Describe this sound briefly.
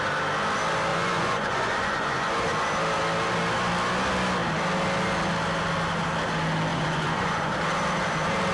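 Trans Am Series race car's engine at racing speed, heard from on board the car, running loud and continuous with small rises and dips in pitch and no pause.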